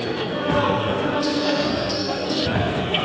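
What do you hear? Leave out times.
Basketballs bouncing on a hardwood gym floor, with players' voices in the background of a large gym hall.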